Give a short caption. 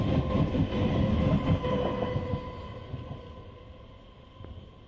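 Old-model EMU electric local train accelerating past at close range.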